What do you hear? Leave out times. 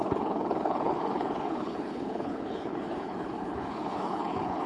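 Airbus EC120B helicopter flying a low display.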